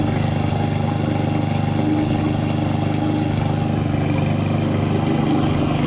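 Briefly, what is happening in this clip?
A steady engine hum with a constant pitch that wavers slightly now and then.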